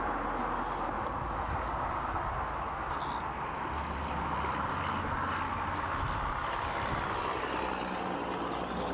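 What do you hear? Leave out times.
Steady, loud rushing noise, with faint sharp ticks now and then.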